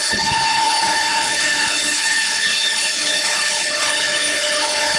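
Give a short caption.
Spindle of a Blue Elephant 1928 nesting CNC router cutting through a laminated board: a steady whine over the rasp of the bit in the wood.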